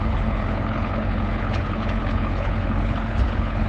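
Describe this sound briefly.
MTZ-82 tractor's four-cylinder diesel engine running steadily under way, towing two trailers loaded with round hay bales.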